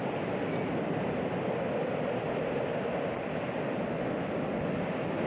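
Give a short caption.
Storm wind blowing through trees, with rain.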